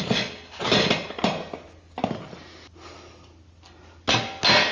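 Metal clanks and knocks as a wheel axle is worked and tilted through the bearings of a cement mixer's tubular steel frame. There are a few knocks in the first two seconds and the loudest pair near the end. The axle binds because it is undercut and won't slide all the way through the bearings.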